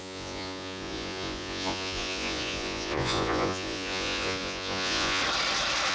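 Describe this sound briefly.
Sauce sizzling and bubbling in a stainless steel sauté pan on a gas burner.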